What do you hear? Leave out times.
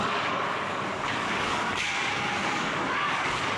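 Ice hockey play heard from behind the goal: skate blades scraping the ice and sticks and puck knocking.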